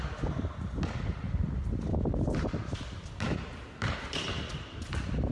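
A basketball being dribbled on a court: several sharp bounces at irregular spacing, over a low rumble.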